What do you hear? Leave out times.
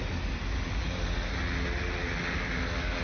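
Engine noise running steadily at an unchanging pitch, the continuous hum of motor vehicles or machinery.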